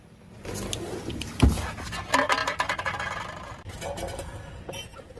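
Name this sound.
pot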